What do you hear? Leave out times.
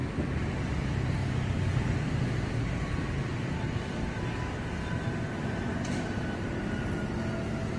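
KRL electric commuter train pulling into the platform and slowing to a stop: a steady low rumble of wheels on rail, with a faint whine that drops slightly in pitch as it slows.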